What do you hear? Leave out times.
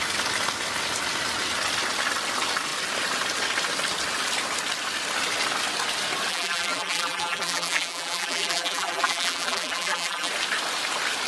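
Steady rainfall: a dense, even hiss of drops pattering down without letup.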